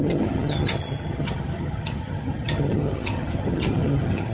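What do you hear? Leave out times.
Low rumble of the Boeing KC-135R Stratotanker's four CFM56 (F108) turbofans as it flies past overhead.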